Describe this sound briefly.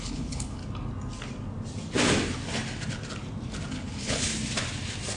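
Paper napkin rustling and crumpling in gloved hands.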